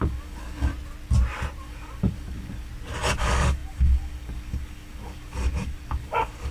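Wood carving chisel working linden wood by hand: a few sharp taps and one short scraping cut about halfway, as the leaf's central vein is rounded.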